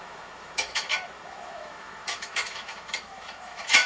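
Metal hardware clinking as a bolt and nut are handled on the steel bracket of a motorcycle side-wheel conversion frame: scattered, uneven clicks, a few about a second in, more in the middle, and the loudest cluster near the end.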